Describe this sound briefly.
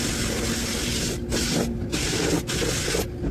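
Sandblast cabinet nozzle blasting abrasive at a rusty, painted metal mower part, stripping it to bare metal.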